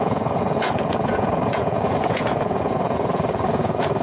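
Portable pellet stove burning hard, its fire giving a steady rushing roar, with a couple of sharp crackles about one and two seconds in.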